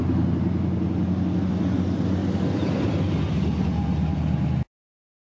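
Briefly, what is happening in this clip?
Hot rods and old cars driving past one after another, their engines running with a low, steady note.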